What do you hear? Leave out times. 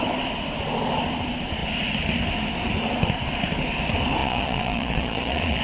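Model train running fast along the track.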